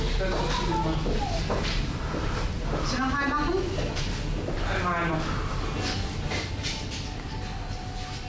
aufnahme im foyer des bades
project: : resonanzen - neanderland - social ambiences/ listen to the people - in & outdoor nearfield recordings
hallenbad am lavalplatz, 21 April, 17:45